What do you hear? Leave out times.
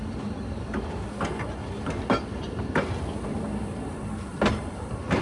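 The 1920 Baldwin steam locomotive's whistle blows one long blast with a steam hiss.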